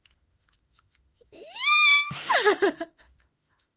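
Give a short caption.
Small chihuahua licking a man's face.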